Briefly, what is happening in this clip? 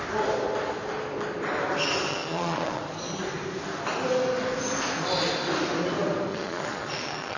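Table tennis ball repeatedly clicking off bats and the table during rallies, with people talking in the hall.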